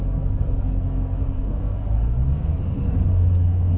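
Dodge Challenger's engine and road rumble heard from inside the cabin while driving. The engine note rises about halfway through and then holds steady.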